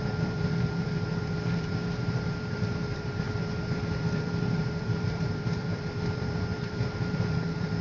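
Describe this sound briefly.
Jet airliner cabin noise in flight after takeoff: a steady low engine and airflow rumble with two steady whining tones running through it, heard from inside the cabin.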